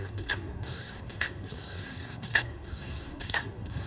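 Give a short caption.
Aviation tin snips cutting thin sheet metal along a marked line.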